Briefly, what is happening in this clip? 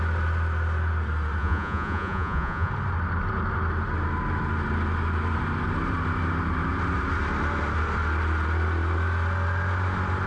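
GM 602 crate V8 of a dirt-track Sportsman modified running at moderate, fairly steady revs, its pitch rising and falling gently, heard from inside the open cockpit.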